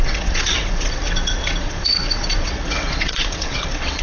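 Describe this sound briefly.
A tabby cat eating dry kibble from a plate, with sharp crunching clicks as it bites.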